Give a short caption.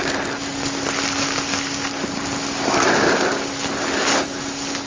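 Compressed alfalfa hay rustling as it is pulled apart by hand into a tub, in irregular handfuls, over a faint steady hum.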